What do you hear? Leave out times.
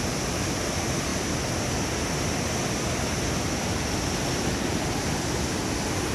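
Steady rushing of a river running high, an even wash of water noise with no breaks.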